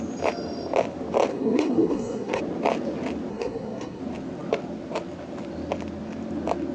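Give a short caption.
Crunchy bites and chewing of hard, chalky lumps of Nkomatt held close to the mouth.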